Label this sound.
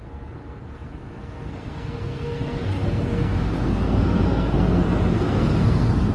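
motor vehicle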